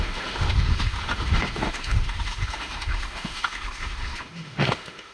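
Meltwater trickling in a thin stream off the edge of a melting snow patch onto rocks, with a low rumble underneath and a few brief ticks; it fades near the end.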